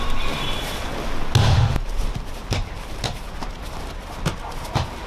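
A heavy thud about one and a half seconds in, then a run of light, sharp knocks about twice a second.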